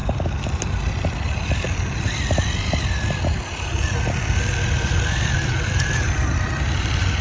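Electric motor and drivetrain of a 1/10-scale RC rock crawler whining as it crawls over bark and logs, the pitch wavering up and down with the throttle. There are a few light clicks in the first half, over a steady low rumble.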